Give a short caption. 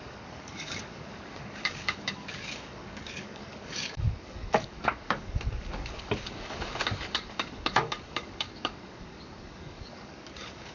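Irregular clinking and scraping of hard objects.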